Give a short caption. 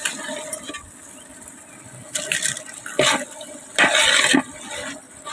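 Wooden spatula stirring noodles in boiling water in a large aluminium pot: scattered knocks and scrapes against the pot with water sloshing.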